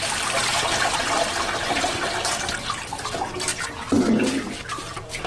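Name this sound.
pouring water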